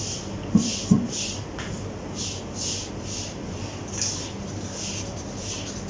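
Wooden stick stirring and scraping thick acrylic paint in a small cup: a run of soft rasping strokes, with two light knocks about half a second in. The paint is being thinned with a little water to pouring consistency.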